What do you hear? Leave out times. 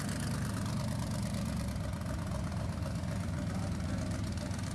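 Plymouth Duster 340's V8 idling steadily, with a deep, even exhaust note.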